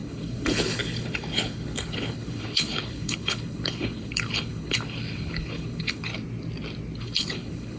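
A person chewing a mouthful of crunchy granola and fruit, soft crackling and small clicks scattered throughout, with two sharper clicks standing out, one about three seconds in and one near the end.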